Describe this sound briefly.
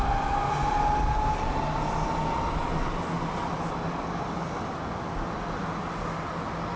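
Tram ride heard from inside the car: a steady low rumble of wheels on rails, with the electric traction motors whining in a smoothly rising pitch as the tram picks up speed.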